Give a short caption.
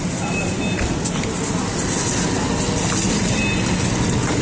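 Busy street-food stall ambience: a steady low hum and rumble with scattered light clicks and taps.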